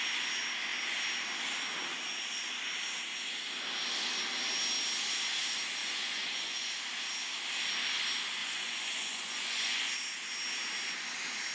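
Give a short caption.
Embraer Legacy business jet's twin turbofans running at taxi power, a steady loud rush with a high whine.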